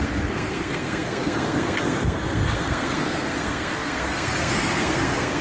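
Surf washing on a beach, a steady rush of waves, with wind buffeting the microphone.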